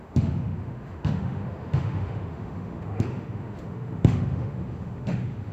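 A football being kicked: about six sharp thuds spread unevenly over a few seconds, each trailing off in the echo of a large hall.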